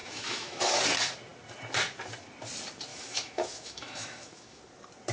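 Paper trimmer's sliding blade cutting through white cardstock: a short scraping swish about a second in, followed by a sharp click and a few light taps as the paper is handled.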